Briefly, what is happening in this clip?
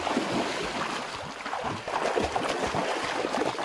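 Irregular splashing and sloshing of people wading and running through shallow creek water.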